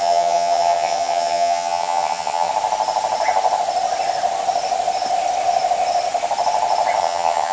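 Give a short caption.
Frog calling in a steady, rapidly pulsed trill that swells and fades slightly, with faint high insect chirring behind it.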